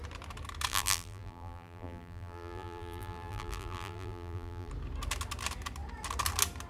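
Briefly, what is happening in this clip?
Plastic Latch Cube, a 3x3 twisty puzzle, being turned by hand in quick succession to scramble it: a dense, irregular run of plastic clicks and clacks as the layers are twisted.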